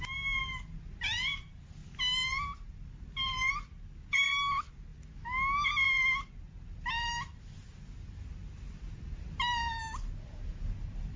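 Tomcat in heat giving mating calls to a female: a string of short meows, about eight, some sliding upward in pitch, with a pause of about two seconds before the last one. A steady low hum runs underneath.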